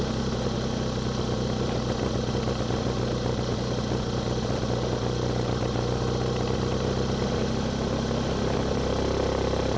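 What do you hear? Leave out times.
Motorcycle engine running at a steady road speed, with wind and road noise.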